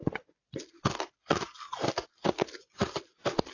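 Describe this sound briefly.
Frozen matcha ice being bitten and chewed close to the microphone: dense, crackly crunching in repeated bouts with brief pauses.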